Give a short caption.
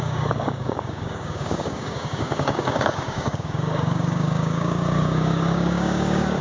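Motorcycle engine running under way, its pitch shifting with the throttle.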